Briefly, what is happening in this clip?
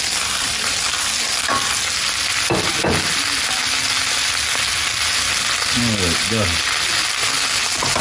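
Chicken wings sizzling steadily in a stainless steel pot as chopped vegetables are scraped in from a ceramic plate, with sharp clinks of the plate against the pot's rim now and then.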